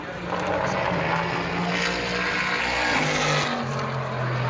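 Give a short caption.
IMSA race cars' engines running hard on the circuit, the engine note shifting in pitch in steps as they change gear.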